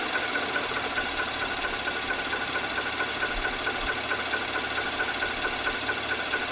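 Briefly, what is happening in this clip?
Nissan Armada's 5.6-litre gasoline V8 idling with a heavy, regular engine knock that sounds like a diesel. The knock is the one Nissan's service bulletin ties to a scuffed cylinder wall, which needed a replacement short block.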